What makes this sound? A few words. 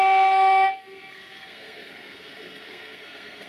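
train horn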